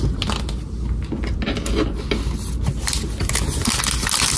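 Trading cards being handled and squared into a stack, with soft clicks and rustles, then a short run of crinkling near the end as a sealed Panini Prizm pack's wrapper is handled.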